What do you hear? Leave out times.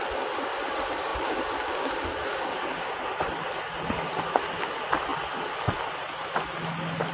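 Light rain falling in the forest.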